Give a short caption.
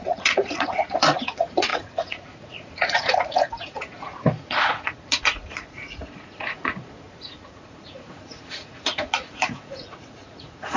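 Spoons, metal trays and plates clinking and clattering in irregular sharp knocks as food is dished up and dishes are set down on a floor cloth.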